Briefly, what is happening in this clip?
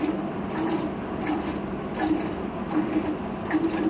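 Cow being milked by hand.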